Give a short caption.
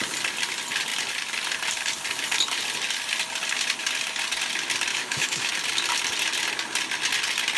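Canister vacuum cleaner running, its wand sucking up dirt and small crunchy debris from a shag rug, with a constant rattle and clicking of grit through the wand and hose.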